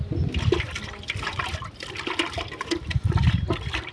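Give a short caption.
Milk squirting into a steel bucket as a cow is hand-milked, in quick repeated spurts.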